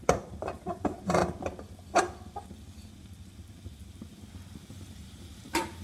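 Cooking utensil knocking and scraping against an aluminium karahi while stir-frying potato and pepper strips: a quick run of clatters in the first couple of seconds and one more sharp knock near the end, over a low steady hum.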